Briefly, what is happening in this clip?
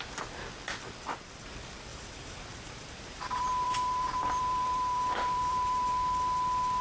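Small clicks of alligator-clip test leads being handled and clipped on.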